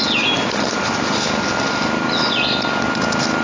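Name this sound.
bird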